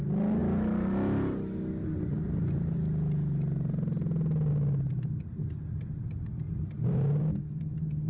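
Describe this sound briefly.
2020 Mustang GT's 5.0 Coyote V8 running through a Pypes exhaust, heard from inside the cabin while driving. A steady exhaust drone whose pitch swells and drops several times as the revs change.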